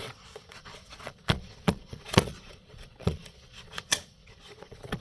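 Handling noise: a dozen or so sharp, irregular clicks and knocks of hard objects being picked up and moved about.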